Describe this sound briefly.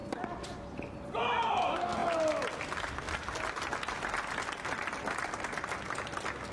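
A tennis ball is struck and bounces a few times.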